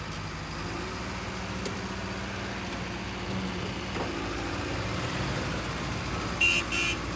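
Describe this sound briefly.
Caterpillar 446B backhoe loader's diesel engine running, its pitch shifting as the machine is worked.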